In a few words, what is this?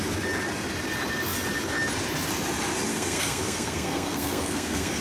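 train, siren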